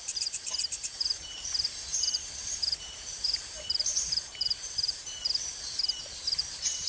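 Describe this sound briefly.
Tropical forest ambience: insects trilling steadily in a fast, pulsing chorus, with birds chirping over it. A few short rustles and knocks come from a tarp being spread on leaf litter.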